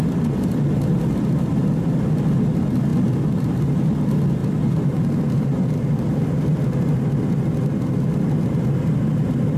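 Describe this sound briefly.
Airbus A320's jet engines at takeoff power heard from inside the cabin over the wing: a steady, loud, low rumble through the takeoff roll and lift-off.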